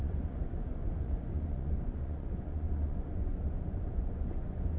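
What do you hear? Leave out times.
Steady low rumble of a car driving along a highway, heard from inside the cabin: tyre, road and engine noise with no distinct events.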